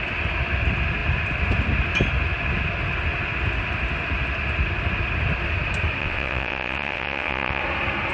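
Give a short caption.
Steady whir of an electric blower blowing air into a frosted freezer to melt the ice, with uneven gusts buffeting the microphone and a few faint clicks.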